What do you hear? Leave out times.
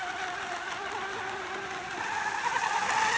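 24-inch electric RC hydroplane running flat out, its Gforce 3674 2200kv brushless motor and propeller making a wavering whine over the hiss of its spray.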